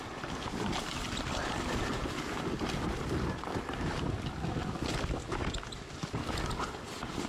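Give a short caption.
KTM XC 300 two-stroke dirt bike being ridden, its engine rumbling under heavy wind buffeting on the microphone, with scattered knocks and rattles from the bike.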